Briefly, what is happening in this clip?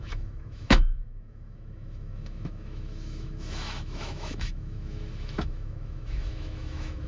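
Inside a pickup's cabin, a series of sharp clicks and knocks as interior lids, latches and trim are handled.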